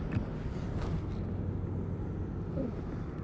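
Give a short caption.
Scattered sharp clicks and knocks of fishing gear being handled in a kayak, a lip-grip fish scale among it, over a steady low hum of nearby road traffic.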